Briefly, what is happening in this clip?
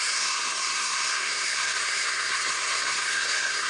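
Pressure washer jet spraying a boat hull.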